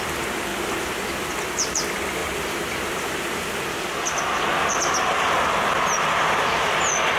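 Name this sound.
bird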